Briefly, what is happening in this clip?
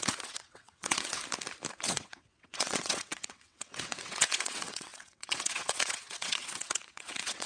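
Small plastic bags of diamond-painting drills crinkling as they are handled and sorted, in a string of separate rustling bursts with short pauses between them.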